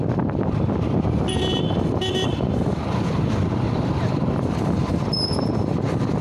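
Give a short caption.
Steady engine and road noise of a two-wheeler riding through city traffic, with short vehicle horn toots.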